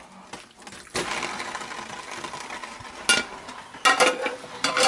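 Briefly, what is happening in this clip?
Kitchen dishes and metal utensils clattering: a run of small clicks and clinks.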